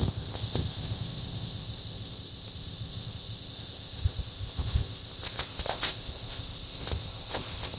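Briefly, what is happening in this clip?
Steady high-pitched drone of an insect chorus in summer woodland, with footsteps rustling through leaf litter and undergrowth and a few sharp clicks of twigs underfoot.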